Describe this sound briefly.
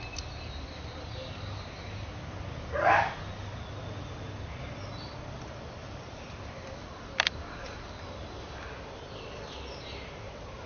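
Outdoor ambience with a steady high insect buzz and scattered short bird chirps.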